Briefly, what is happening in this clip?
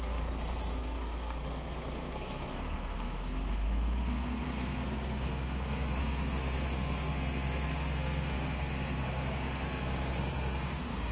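Bulldozer's diesel engine running steadily, heard from inside the cab, its low note shifting up and down a few times as it works.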